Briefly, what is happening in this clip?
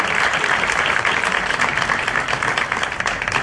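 An audience applauding.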